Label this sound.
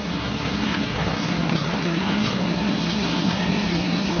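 engine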